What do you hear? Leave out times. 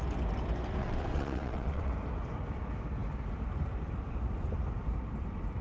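Car driving at speed, heard from inside the cabin: steady road and engine noise with a heavy low rumble.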